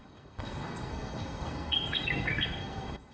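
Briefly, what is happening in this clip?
Merbah lekir bulbul singing.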